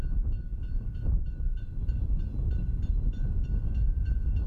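Narrow-gauge steam locomotive working a train heard from a distance, its exhaust beating at about four a second over a heavy low rumble.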